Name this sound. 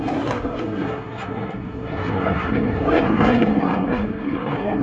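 jet engine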